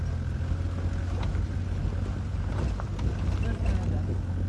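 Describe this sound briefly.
A car's steady low engine and road drone heard from inside the cabin as it drives, with voices faintly underneath.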